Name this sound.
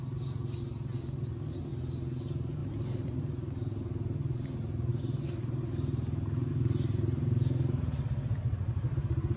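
engine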